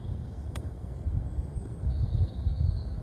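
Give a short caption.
Birds chirping in short repeated phrases.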